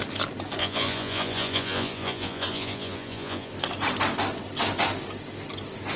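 Metal spoon stirring a liquid fish-sauce dipping sauce in a ceramic bowl: light, irregular clinks and scrapes of the spoon against the bowl.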